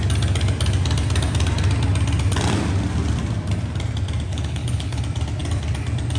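Harley-Davidson 2004 Heritage Softail's V-twin engine running steadily at idle, with a short louder burst about two seconds in.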